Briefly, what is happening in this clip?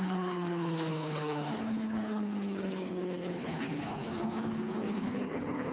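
Racing car engines running hard and passing close by, with several gear changes heard as sudden steps in pitch.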